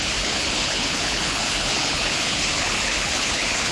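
Steady rush of water from a waterfall: an even, unbroken noise that holds the same level throughout.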